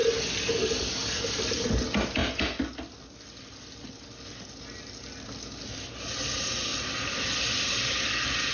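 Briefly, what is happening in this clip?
Kitchen work at the stove: stretches of hissing that start and stop, with a few sharp clinks and knocks of pots and utensils.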